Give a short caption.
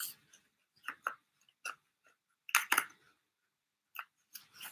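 Pages of a 1940s LIFE magazine being handled and turned.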